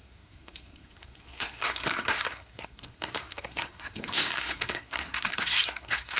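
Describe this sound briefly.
Trading cards and their plastic wrapping being handled: irregular rustling, crinkling and tearing, with cards clicking against each other.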